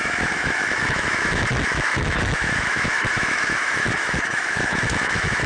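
Kyosho Blizzard SR radio-controlled snowcat driving through snow: a steady whine from its electric motor and gearbox over an uneven rattling rumble from its tracks, picked up close by the onboard camera.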